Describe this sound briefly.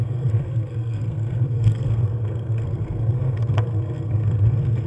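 Vehicle engine and running noise droning steadily while driving.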